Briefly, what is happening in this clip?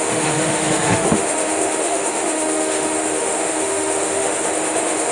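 Insects buzzing steadily, a dense high-pitched drone with a fast even pulse, over a low steady hum.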